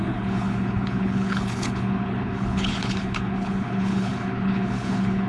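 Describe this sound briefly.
Steady low hum of room tone.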